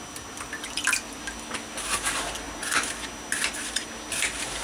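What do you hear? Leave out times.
Kitchen knife cutting bitter melon into chunks on a plastic cutting board.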